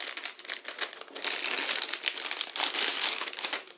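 Plastic packaging crinkling in the hands as the multimeter is unwrapped: a dense run of crackles, loudest through the middle.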